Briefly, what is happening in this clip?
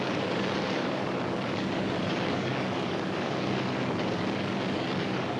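Steady, unbroken drone of aircraft engines, low and even in level throughout.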